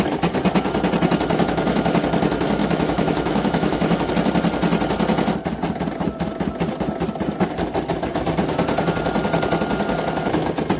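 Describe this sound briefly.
Brother PE800 embroidery machine stitching out the letters of a name: a rapid, steady needle clatter.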